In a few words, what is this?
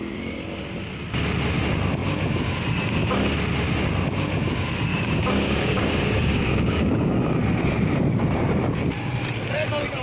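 motorcycle engine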